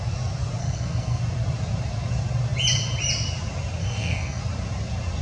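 A steady low rumble, with two short high chirps about halfway through, a falling chirp just after them, and another brief chirp near the end.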